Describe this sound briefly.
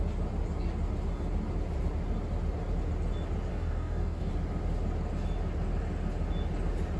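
Transit bus engine heard from inside the cabin.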